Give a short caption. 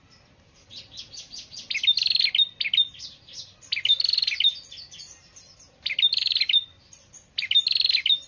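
Caged female prenjak calling.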